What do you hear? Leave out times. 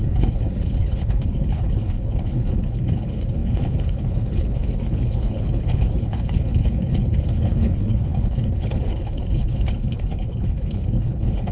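A car's engine and tyre noise rumble steadily while driving along a narrow, rough paved road, heard from inside the cabin.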